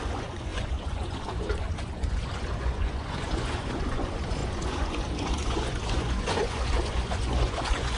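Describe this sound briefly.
Steady low rumble of wind on the microphone and sea water around a breakwater.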